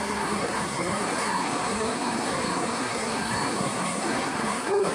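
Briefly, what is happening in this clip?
Handheld propane torch burning with a steady hiss, its cylinder getting low on propane.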